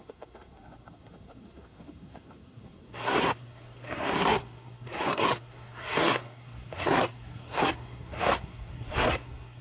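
Bristle hairbrush dragged in repeated strokes through a horse's long mane, brushing out tangles soaked with detangler. About eight scratchy strokes, a little under one a second, starting about two and a half seconds in.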